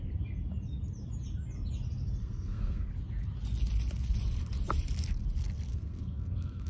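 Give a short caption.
Outdoor ambience: birds chirping now and then over a steady low rumble.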